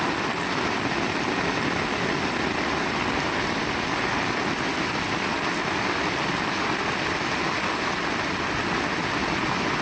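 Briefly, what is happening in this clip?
Heavy rain falling in a steady, unbroken downpour.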